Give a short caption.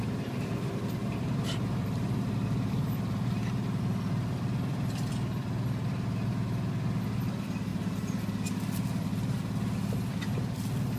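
A vehicle's engine running steadily as it drives along a dirt trail, a constant low drone, with a few faint clicks.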